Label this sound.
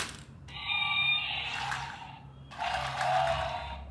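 toy motor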